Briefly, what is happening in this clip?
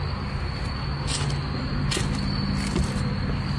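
Indoor room ambience: a steady low hum with a constant thin high-pitched whine, and scattered sharp clicks and taps.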